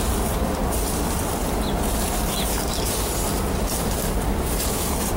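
Potting soil rustling and scraping as a gloved hand sweeps it across a plastic seed tray to cover the sown seeds, in uneven swishes over a steady low background rumble.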